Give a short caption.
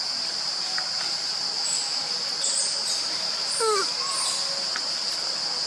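Steady high-pitched drone of insects.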